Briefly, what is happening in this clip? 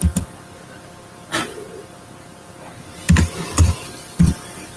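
Typing on a computer keyboard: irregular keystrokes, some in quick runs.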